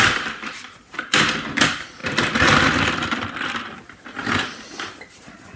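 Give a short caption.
Handling noise at a workbench.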